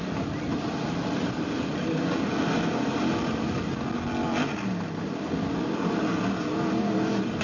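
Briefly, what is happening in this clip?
BriSCA F1 stock cars racing in a pack, their V8 engines revving continuously, the engine pitch rising and falling as the cars pass and accelerate out of the bends.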